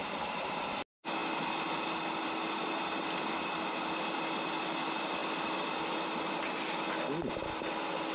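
A steady mechanical hum with a few held tones, cut to silence for a moment about half a second in. A brief voice sound comes near the end.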